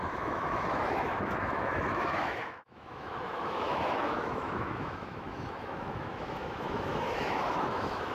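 Wind rushing over a phone microphone while cycling along a road, mixed with road traffic that swells and eases every few seconds. The sound cuts out sharply for a moment about two and a half seconds in.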